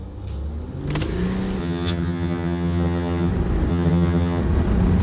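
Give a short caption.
Ram 1500 EcoDiesel's 3.0-litre V6 turbodiesel pulling hard in a full-throttle 0-to-60 mph launch, heard from inside the cab. Its pitch climbs and drops back at each automatic upshift, over rising road and tyre noise.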